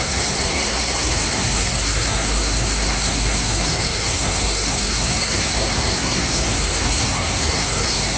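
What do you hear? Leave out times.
Steady forest ambience: an even, unbroken hiss with a faint, high, steady insect drone running through it.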